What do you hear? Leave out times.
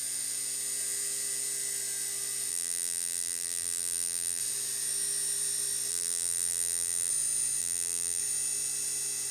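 CNC mill's half-inch end mill taking a finish pass around the outside of a 6061 aluminum part, spindle at 8,000 RPM.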